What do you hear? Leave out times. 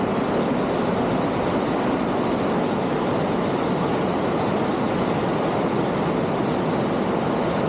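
Mountain creek rushing over rocks in white-water cascades, a steady, unbroken rush of water.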